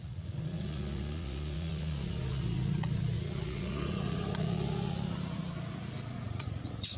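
A motor vehicle's engine passing by, swelling about half a second in, rising and falling, then fading. A few faint clicks and a short sharp hiss come near the end.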